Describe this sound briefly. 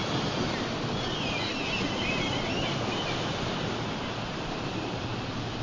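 Ocean surf washing steadily on a shore.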